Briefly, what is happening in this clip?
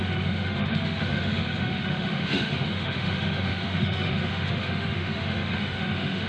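Corn harvester engine running steadily with a constant hum while the machine works through the standing corn.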